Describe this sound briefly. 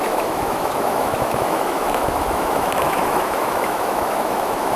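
River water rushing and lapping around a boat drifting down the current.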